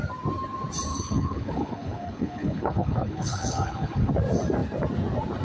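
MEMU electric train running on the rails, its wheels squealing with thin, slightly wavering whines over the rumble and clatter of the coach. A few short hissing bursts come through about half a second in, midway and near the end.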